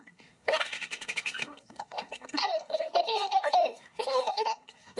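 A baby laughing in several bouts, with a quick run of breathy laughs about a second in and more laughing in the second half.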